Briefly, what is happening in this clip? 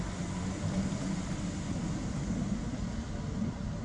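Class 86 electric locomotive 86259 running light past at low speed: a steady electric hum and rumble of its motors with the wheels rolling on the rails.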